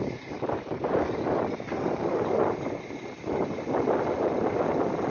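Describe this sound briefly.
Wind buffeting the microphone in uneven gusts, over a steady low hum.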